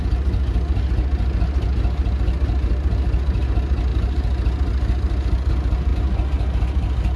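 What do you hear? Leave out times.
Tractor engine idling steadily with a low hum, powering the orchard sprayer's pump while rinse water is flushed out of the tank and hose.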